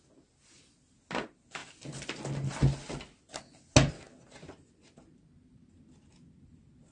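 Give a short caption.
A few light clicks and a stretch of rustling.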